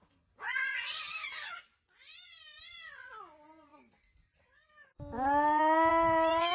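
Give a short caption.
Cats in a standoff, caterwauling: harsh screeches.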